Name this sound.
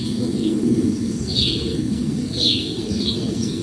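bird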